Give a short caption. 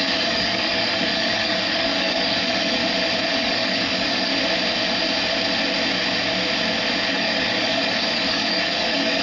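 Tetras ultralight aircraft in steady flight: the engine and propeller running at a constant cruise setting, mixed with wind rushing past the outside-mounted camera.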